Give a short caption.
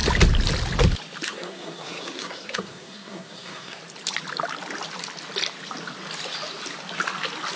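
Water rushing and splashing around a kayak's bow as it runs through shallow riffles, with many sharp splashes.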